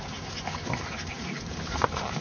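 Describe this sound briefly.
Kelpie mother and her five-week-old puppies making dog sounds.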